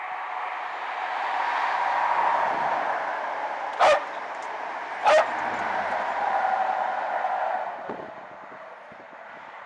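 A passenger train going past, its noise swelling and then fading away, while a Parson Russell terrier barks twice, sharply and loudly, about a second apart midway through.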